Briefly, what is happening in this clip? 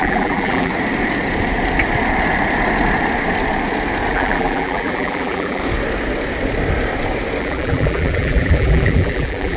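Road noise from a bicycle moving along an asphalt road.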